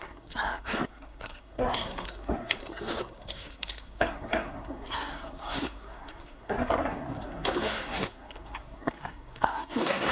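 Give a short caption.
Close-miked eating of saucy spicy instant noodles.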